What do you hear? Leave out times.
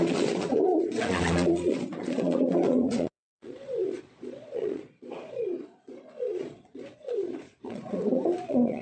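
Domestic pigeons cooing.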